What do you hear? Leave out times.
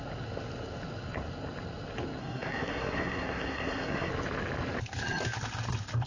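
A knife chopping green onions on a wooden cutting board, a few quick strokes, gives way to a pot of tteokguk (Korean rice-cake soup) boiling on a gas stove with a steady bubbling hiss.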